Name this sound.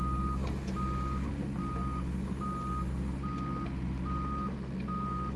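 excavator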